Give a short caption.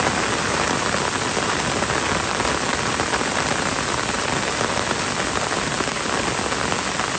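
Gentle rain falling in a forest, a steady even hiss with a few louder drop ticks here and there.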